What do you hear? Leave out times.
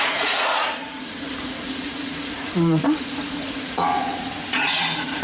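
Metal spatula stirring and scraping diced chayote (chow chow) in an aluminium kadai.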